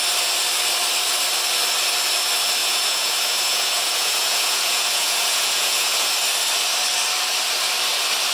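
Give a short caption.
Table saw running and crosscutting a red oak board, a steady whine through the cut.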